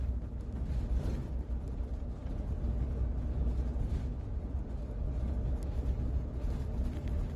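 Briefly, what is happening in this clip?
2008 Blue Bird school bus driving at steady street speed, heard from the driver's seat inside the cab: a continuous low engine drone with road rumble.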